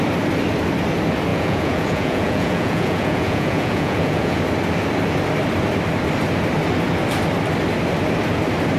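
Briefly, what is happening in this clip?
Textile machinery running: a steady, dense mechanical clatter, with a few faint sharp clicks along the way.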